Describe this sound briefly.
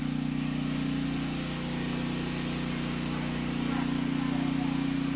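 Portable generator engine running steadily, a constant hum whose pitch shifts slightly a couple of times as it takes up load.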